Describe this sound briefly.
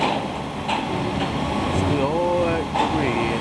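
Diesel refuse truck engine running steadily, its hum holding several steady tones.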